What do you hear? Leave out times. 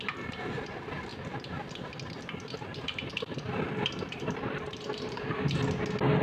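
Hot oil sizzling and crackling in a wok as eggs deep-fry, a steady hiss full of small pops.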